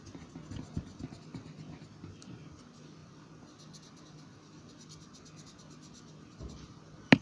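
Colored pencil scratching on paper in short coloring strokes, faint and uneven. A single sharp click comes about three-quarters of the way through.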